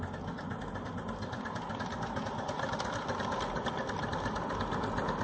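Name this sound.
miniature train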